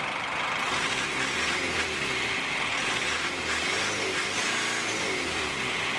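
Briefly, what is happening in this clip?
2014 GAZelle Next's four-cylinder diesel engine idling steadily.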